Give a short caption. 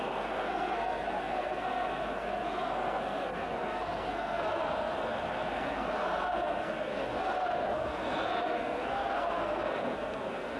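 Large football stadium crowd chanting and singing.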